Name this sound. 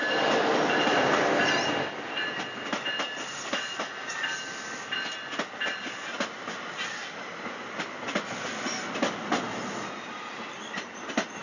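passenger train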